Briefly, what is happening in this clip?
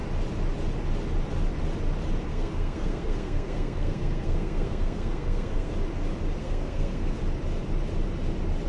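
A ship's MaK main diesel engine running steadily: a loud, even low drone with a fast, regular pulsing beat. It keeps running while the pressure on one lube-oil pressure switch is vented, so no shutdown is triggered.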